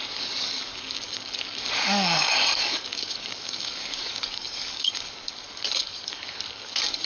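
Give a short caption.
Mountain bike tyres rolling over dry leaves and dirt singletrack, a steady crackling rush.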